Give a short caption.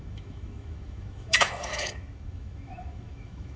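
Hard objects clinking.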